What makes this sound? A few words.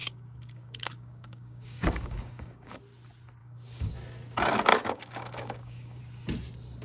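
spinning top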